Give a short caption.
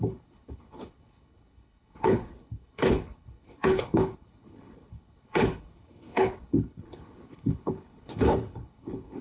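Chef's knife cutting a stick of butter into pats on a plastic cutting board.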